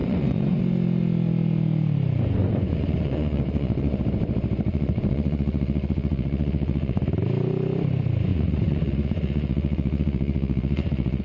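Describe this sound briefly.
Kawasaki Ninja 650R's parallel-twin engine through a Two Brothers slip-on exhaust. The revs fall as the bike slows and settle to a steady idle.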